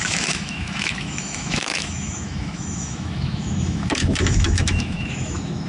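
A few sharp knocks and clatters of handling in a boat as a small bass is landed and unhooked, the loudest about one and a half seconds in and a cluster with a low rumble around three and a half to four and a half seconds in. Faint high chirps repeat in the background.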